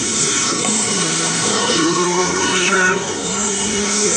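Dremel rotary tool running against a plastic air filter housing as it cuts, with a high whine that dips in pitch under load about two seconds in and climbs back near the end.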